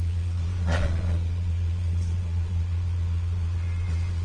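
Steady low drone of a double-decker bus's engine and drivetrain, heard from the upper deck, with a short knock about a second in.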